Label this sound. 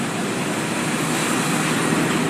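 noise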